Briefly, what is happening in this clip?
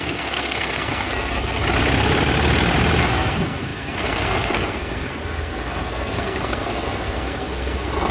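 Class 37 diesel locomotives, their English Electric V12 engines working, hauling a train of tank wagons past at close range.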